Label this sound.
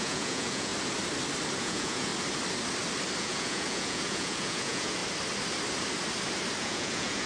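waterfall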